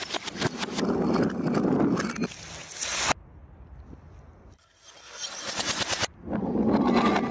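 Plastic bottles and containers being crushed: loud, dense crackling and popping of plastic in one burst of about three seconds, a short lull, then a second burst of about three seconds.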